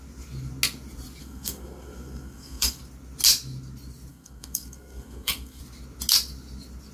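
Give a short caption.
Spyderco Shaman folding knife being opened and closed in the hand, giving about a dozen sharp metallic clicks at uneven intervals as the blade snaps open and shut and the compression lock engages and releases.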